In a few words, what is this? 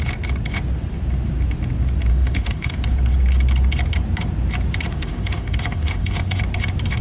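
bolt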